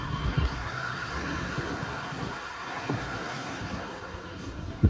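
6.7-litre Cummins inline-six turbo-diesel of a 2009 Ram 5500 idling steadily, with a thump about five seconds in.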